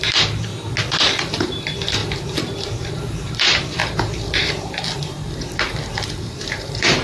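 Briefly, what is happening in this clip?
Taped foam and plastic packing wrap being picked open with a pen and pulled off a rifle stock: irregular sharp crackles, crinkles and rustles, a few much louder snaps among them.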